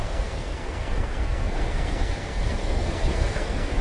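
Sea waves breaking and washing over the rocks of a jetty, with wind buffeting the microphone.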